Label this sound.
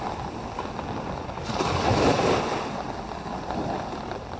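ocean waves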